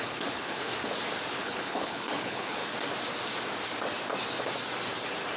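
Chalk tapping on a blackboard while numbers and letters are written: a series of faint, irregular clicks over a steady low hiss.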